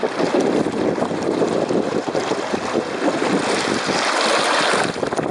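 Water rushing and splashing along the hull of a small MX-Ray sailboat under way through choppy waves, with wind buffeting the microphone. A louder rush comes about four seconds in.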